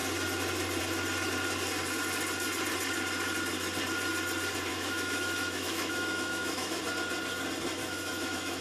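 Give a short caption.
Diesel engine of a compact track loader working a rock-hound attachment across a field, running steadily.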